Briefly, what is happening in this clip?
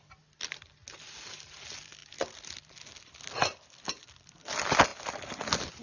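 Handling noise from a phone camera being picked up and moved about: scattered clicks and knocks.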